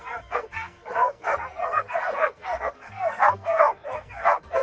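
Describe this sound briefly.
A large pack of dogs of mixed breeds barking excitedly all at once, many barks overlapping with no pause.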